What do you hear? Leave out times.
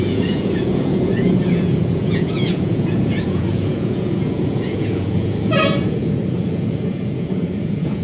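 Steady low rumble of a large hand-spun potter's wheel turning.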